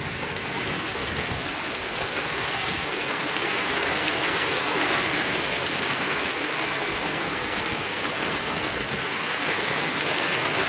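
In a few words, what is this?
river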